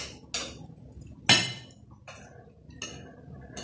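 Metal spoons and forks clinking and scraping on glass plates: a run of sharp clinks, the loudest about one and a half seconds in.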